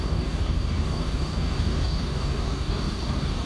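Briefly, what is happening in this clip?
Helicopter engine and rotor drone heard from inside the cabin, loud and steady with a low hum, broken by two brief cuts.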